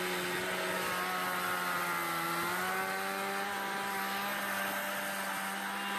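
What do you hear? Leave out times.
Stihl chainsaw running at high revs while carving into a log.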